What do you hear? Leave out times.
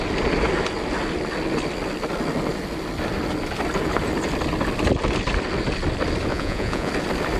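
Mountain bike rolling fast down a dirt trail: knobby tyres rumbling over dirt and leaves.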